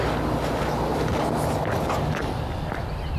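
A few scattered footsteps as a man walks away, over a steady low rumble of outdoor background noise.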